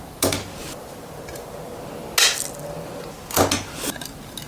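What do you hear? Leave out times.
Stained glass being cut and handled: an irregular run of sharp clicks, snaps and clinks as glass pieces are broken off with pliers and set down on the board.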